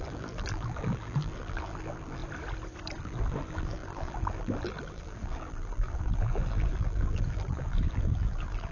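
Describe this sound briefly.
Paddling a small boat on a creek.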